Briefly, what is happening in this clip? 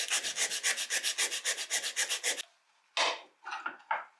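A strip of sandpaper is pulled back and forth by hand across a steel wrench.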